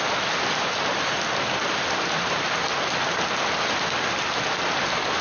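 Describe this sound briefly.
Rain falling onto wet ground and shallow puddles: a steady, even hiss of splashing water dotted with many small ticks of single drops.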